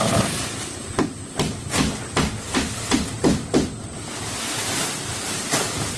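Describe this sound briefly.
Irregular sharp knocks and taps on a wooden hut roof frame as it is being thatched.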